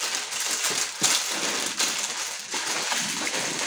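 Gloved hands handling cotton wool and small bottles while wetting swabs with alcohol and iodine: soft continuous rustling with a few light clicks.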